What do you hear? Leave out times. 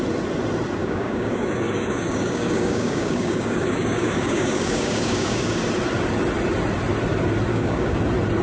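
Automatic car wash heard through the car roof and sunroof glass from inside the cabin.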